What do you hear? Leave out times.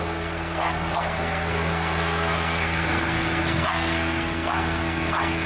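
John Deere 1025R compact tractor's three-cylinder diesel engine running steadily while plowing snow with a front blade.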